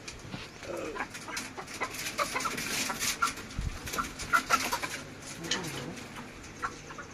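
Live chickens clucking and squawking in short calls inside a wire cage while they are handled, with scattered knocks and clatter from the cage.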